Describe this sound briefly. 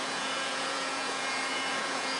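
Handheld electric heat gun running steadily, a constant blowing noise with a low hum from its fan motor, as it heats window tint film on a car's side window.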